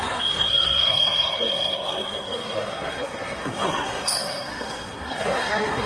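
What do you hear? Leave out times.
Indoor basketball game in a large hall: a basketball bouncing on the wooden court amid players' indistinct, echoing voices.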